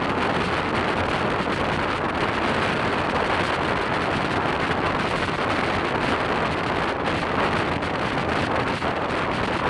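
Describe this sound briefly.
Steady wind rush over the camera microphone of a motorcycle riding at road speed, with the bike's running noise blended into it.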